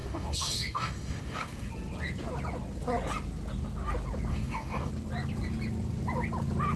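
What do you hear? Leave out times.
A mixed flock of chickens and ducks calling while they feed: a steady jumble of clucks and quacks with a few louder sharp squawks.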